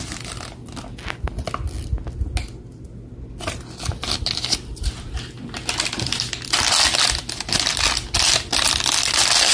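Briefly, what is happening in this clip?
Plastic toy wrappers crinkling and being torn open by rubber-gloved hands, in bursts with short quiet pauses between.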